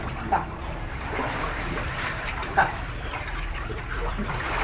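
Small waves lapping and trickling over a pebbly shoreline, growing a little louder toward the end. Two short faint sounds stand out, about half a second in and near the middle.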